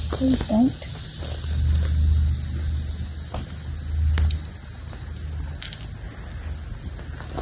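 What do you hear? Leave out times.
Steady high-pitched hiss with a low rumble underneath, broken by a handful of sharp clicks and rattles of gravel stones being handled.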